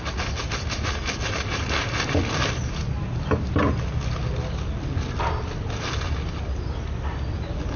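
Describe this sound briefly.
Thin plastic packaging around enoki mushrooms crinkling and rustling as it is handled and cut open.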